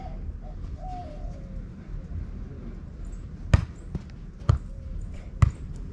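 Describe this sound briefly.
A volleyball rally.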